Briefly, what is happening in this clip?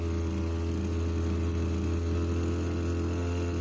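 Maruyama BIG-M KC26 26cc two-stroke brush cutter running with its blade spinning.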